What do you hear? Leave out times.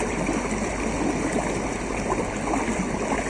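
Lake water lapping and gurgling against a canoe's hull: a steady wash of water with many small splashes and gurgles.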